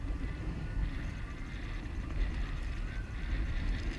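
Wind rumbling steadily on the camera's microphone on an open boat, with one sharp click at the start.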